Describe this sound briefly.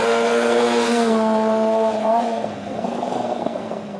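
Small hatchback slalom car's engine revving hard through a cone chicane, its pitch climbing and dropping sharply with each lift off the throttle and gear change, with tyres squealing at times.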